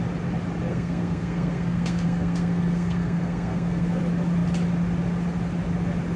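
Steady hum of an R211S subway car's ventilation and onboard equipment while the train stands at a station, with a constant low tone. A few faint clicks, then a sharper click near the end.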